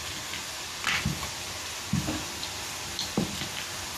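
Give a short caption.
Wooden rolling pin rolling out dough on a wooden board, with several sharp knocks and clicks as the pin and hands move on the board.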